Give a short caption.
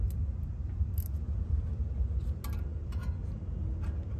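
Light metallic clicks and taps, about six of them spread out irregularly, as a small wrench is fitted onto the set screw in a blower wheel's steel hub. A steady low rumble runs underneath.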